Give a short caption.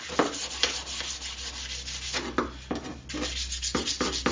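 Rotary tool with a sanding drum grinding a leaf-spring steel knife handle in quick repeated strokes. After a short break, a drill spins up with a rising whine and runs steadily, boring into the steel.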